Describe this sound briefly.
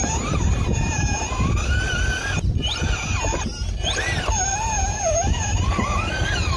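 Electric motor of a 1/10-scale RC rock crawler whining as it crawls over boulders, its pitch wavering up and down with the throttle, with scattered knocks of tyres and chassis on rock.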